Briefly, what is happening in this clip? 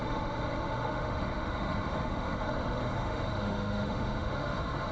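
Motorcycle engine running while riding a gravel track, its pitch rising and falling with the throttle.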